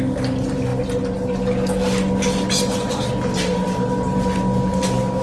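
Water running and trickling in a tiled toilet room, over a steady low hum, with a few soft knocks from footsteps.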